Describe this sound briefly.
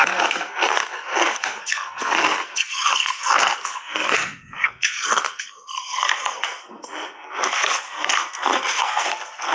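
Close-miked crunching and chewing of a big mouthful of shaved ice coated in matcha powder.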